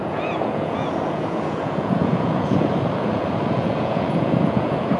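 Twin-engine floatplane on its landing approach: a steady rush of engine and propeller noise that grows louder from about two seconds in as it comes closer.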